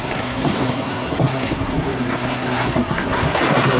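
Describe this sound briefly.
A boat engine running under steady wind noise on the microphone. A few short knocks come from handling a landed king salmon and the landing net on the aluminium deck.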